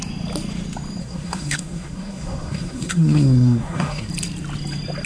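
A small boat's engine idling with a low, steady hum, with a few light knocks. About three seconds in, a short voice sounds over it.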